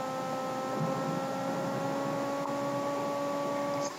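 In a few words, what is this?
electrical hum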